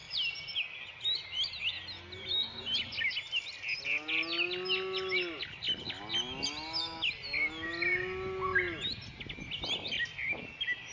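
A cow mooing twice, about four and eight seconds in, each a drawn-out call that rises and then falls in pitch, over continuous chirping of songbirds.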